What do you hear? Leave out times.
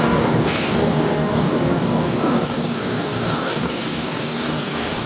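Electric arc welding over the steady din of a busy factory floor.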